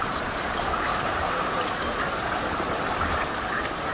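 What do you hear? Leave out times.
Rafting paddles stroking through river water, with water splashing and rushing along an inflatable raft as the crew paddles.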